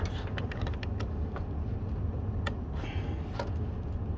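Scattered small clicks and taps as a laptop hard drive is handled and plugged into a desktop computer, over a steady low hum.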